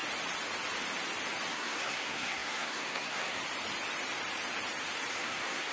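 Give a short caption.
Heavy rain pouring down steadily, drops splashing into puddles on the ground as a dense, even hiss.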